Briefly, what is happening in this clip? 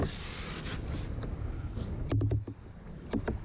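Kayak paddling.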